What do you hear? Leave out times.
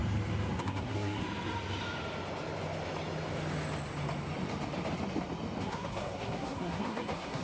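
Passenger train running past close by on the adjacent track: a steady rumble.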